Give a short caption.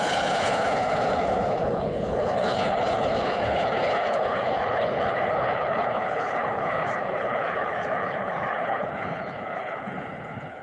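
Small jet turbine of a radio-controlled L-39 Albatros model jet running with a high whine.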